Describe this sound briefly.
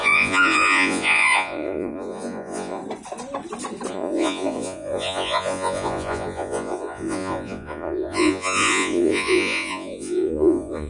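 Chickens calling.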